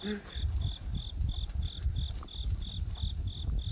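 A cricket chirping in an even rhythm of about three short chirps a second, over an irregular low rumble.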